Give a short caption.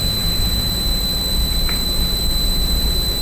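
Background room noise.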